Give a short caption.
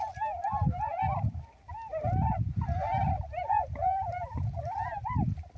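A resting flock of white geese calling on and on, many overlapping calls at once. Bursts of low rumble come and go underneath.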